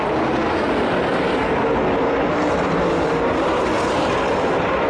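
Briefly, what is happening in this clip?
Dirt late model race cars' V8 engines running hard under racing, a loud, continuous drone whose pitch wavers slightly as the cars circle the track.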